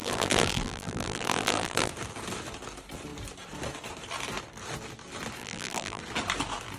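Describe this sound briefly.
Inflated Qualatex 260Q chrome latex balloons being pinched and twisted together by hand: latex rubbing against latex in a continuous run of crackles and squeaks.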